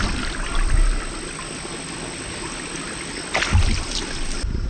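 Shallow rice-paddy water sloshing as people wade through it, then a sudden splash about three and a half seconds in.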